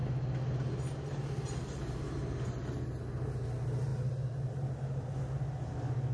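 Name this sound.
train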